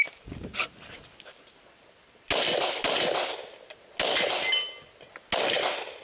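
Shot timer's start beep, a short loud high tone, then four pistol shots from a semi-automatic handgun beginning about two and a half seconds later, spaced roughly a second apart, each trailing off in an echo.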